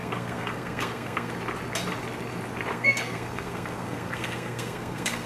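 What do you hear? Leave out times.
Jackfruit pieces simmering in water in a stainless steel skillet: faint steady bubbling with scattered small pops, over a low steady hum.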